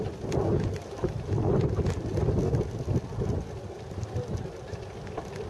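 Wind buffeting the microphone on a moving bicycle, with a low rumble from the ride and scattered light clicks and rattles; it eases about three and a half seconds in.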